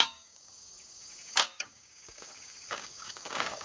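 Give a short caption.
Scattered metal clicks and knocks of vice grips and fittings being worked on a well pump's sucker rod as the clamped rod is raised and released.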